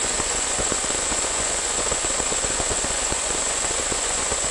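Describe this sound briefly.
Steady hiss and fine crackling static with a constant high-pitched whine: the noisy audio channel of an analog FPV video link, its signal weak with the plane about 4 km out.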